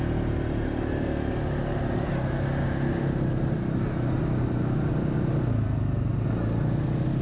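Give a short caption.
ATV engine running steadily while riding a dirt trail, heard from on board the quad.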